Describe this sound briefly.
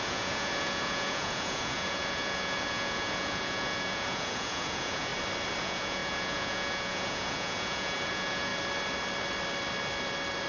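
FPV model aircraft's motor and propeller droning steadily, heard from its onboard camera with a constant rush of air over the microphone; the motor's whine steps up slightly in pitch late on.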